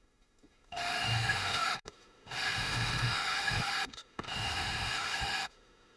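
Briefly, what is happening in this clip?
Benchtop mini milling machine running with a steady whine as it cuts an aluminum part held in its vise. It runs in several bursts that start and stop abruptly. Between the bursts come light clicks and taps of handling.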